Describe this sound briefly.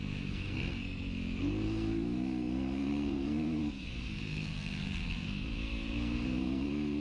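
Dirt bike engine under way, pitch climbing and falling over and over as the rider works the throttle and shifts gears. The engine note drops briefly at each shift.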